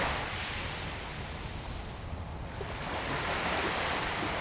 龍門沙灘, Huxi Township - At the beach
At the beach, sound of the Waves
Zoom H2n MS+XY
Penghu County, Taiwan, 21 October